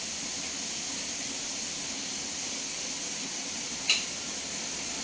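Steady hiss of a two-burner gas stove's lit burners with covered pots simmering on them, and a brief sharp tick about three and a half seconds in.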